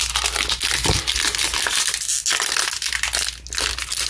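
Foil wrapper of a Flesh and Blood trading-card booster pack crinkling and tearing as it is ripped open by hand: a dense run of fast crackles, with a short lull near the end.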